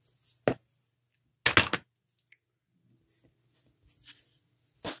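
Handling sounds at a craft table: hands and a tool knocking on the work surface while working a sheet of polymer clay, a few sharp knocks with the loudest cluster about two seconds in, over a faint low hum.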